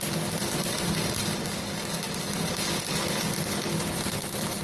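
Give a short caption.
Stick (MMA) welding arc burning steadily, a 3.2 mm LB electrode at 96 amps crackling and sizzling, with a couple of brief pops; the inverter welder's voltage reducing device (VRD) is switched off.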